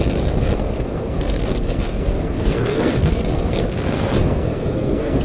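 Wind buffeting the camera microphone on a moving electric bike, a loud steady rumble.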